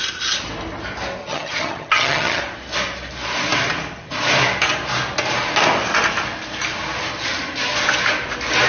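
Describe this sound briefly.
Irregular scraping and rubbing strokes: a hand tool scratches guide lines into the mortar bed along an aluminium level laid over ceramic floor tiles, with the level shifting against the tile.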